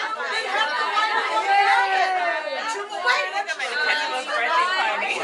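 A group of people talking and calling out at once, many voices overlapping in a room.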